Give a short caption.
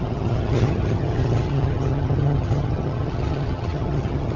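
Inside a New Flyer XD40 diesel city bus on the move.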